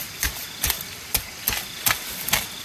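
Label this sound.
hoe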